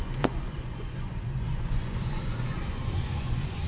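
Steady low rumble of a car driving, heard from inside the cabin, with a single click about half a second in.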